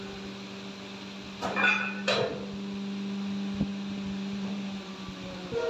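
Hydraulic alligator shear running empty: its motor and hydraulic pump hum steadily while the jaw swings down, with two metallic clanks about one and a half seconds in as the jaw closes. Near the end the hum gives way to a louder, higher whine as the jaw lifts again.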